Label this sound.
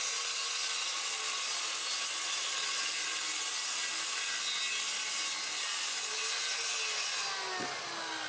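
circular saw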